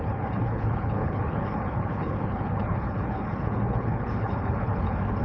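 Steady cabin noise of a car cruising at highway speed: a low, even drone of engine and tyres on the road.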